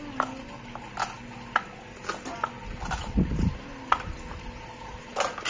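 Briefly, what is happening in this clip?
Small kitchen knife cutting mustard greens on a wooden cutting board.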